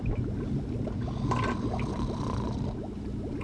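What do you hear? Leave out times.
Liquid gurgling and bubbling steadily while a glass flask of potion is gulped down, over a low steady hum.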